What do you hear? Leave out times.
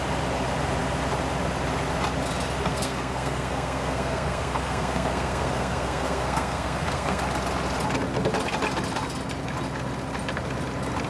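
Compact tractor engine running steadily under load as it drives a PTO-powered, counter-rotating soil conditioner rotor through soil, with a continuous churning noise and a few sharp clicks.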